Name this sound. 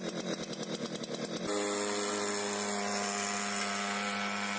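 brushcutter engine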